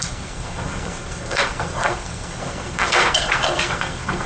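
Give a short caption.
Classroom handling noises: a string of short taps, scrapes and rustles from desks, paper and pencils, scattered irregularly with no steady rhythm.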